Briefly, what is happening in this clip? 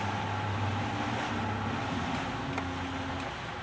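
Boat engine running steadily under way over a rush of wind and water.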